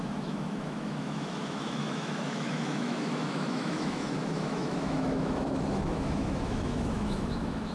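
City traffic: a steady low hum, with a vehicle rumbling past that swells a little after the middle and fades again. A few faint bird chirps near the end.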